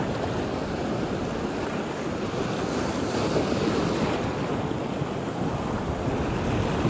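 Sea surf washing and foaming around rocks just below, with wind buffeting the microphone.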